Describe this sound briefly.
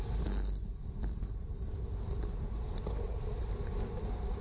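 Wind buffeting a bicycle-mounted GoPro's microphone at racing speed: a loud, steady low rumble, with scattered clicks and rattles from the bike running through it.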